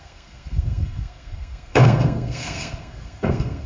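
Two thumps, the first about halfway in and the louder of the two, the second about a second and a half later, over a low rumble.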